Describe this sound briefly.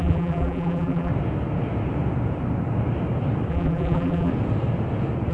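Steady low drone of a Nissan car driving at road speed, heard from inside the cabin: engine and tyre noise at an even level.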